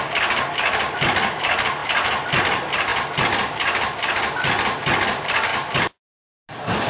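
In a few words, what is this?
stationary engine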